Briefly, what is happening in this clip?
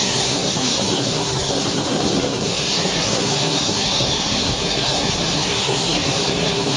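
Passenger boat under way at speed: a steady engine drone under wind rushing over the microphone and water rushing along the hull.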